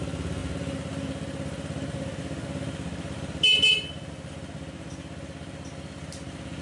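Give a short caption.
Kymco KRV 180 scooter's single-cylinder fuel-injected engine idling steadily on a test run after its fuel injector and throttle body have been cleaned.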